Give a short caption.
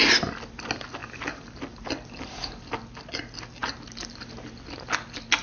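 Close-miked chewing of a mouthful of Korean food eaten with chopsticks: a dense run of quick wet mouth clicks and smacks.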